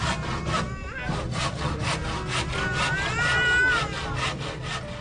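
Hand saw cutting through timber in quick, even strokes.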